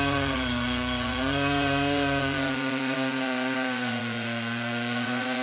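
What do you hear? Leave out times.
Chainsaw engine running at a steady pitch that wavers slightly.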